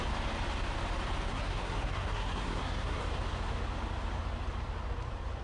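Semi-truck's diesel engine running at idle, a steady low rumble that grows a little fainter near the end.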